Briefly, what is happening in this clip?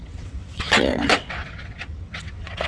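A few sharp clicks and knocks of a small bobbin and other small objects being handled and set down on a sewing machine's plastic bed.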